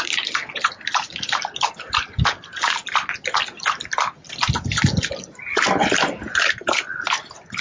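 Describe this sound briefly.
An American Bully dog eating raw meat soaked in milk from a stainless steel bowl, lapping and chewing in a quick, irregular run of wet clicks, slurps and smacks.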